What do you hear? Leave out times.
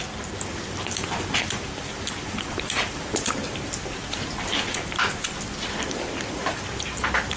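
Kittens eating: an irregular run of small wet clicks and smacks from a kitten suckling at a feeding bottle and others chewing food.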